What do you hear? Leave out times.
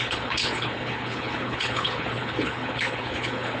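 Wet chewing sounds of people eating grilled barbecue meat by hand: scattered soft clicks and smacks, over a steady low hum.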